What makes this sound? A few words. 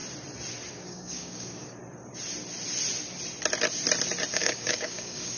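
rustling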